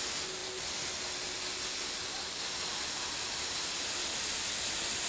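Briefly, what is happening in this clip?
Lego Technic electric motors driving plastic gears, running steadily with a fast, fine ratcheting whir as the model platform tilts and moves.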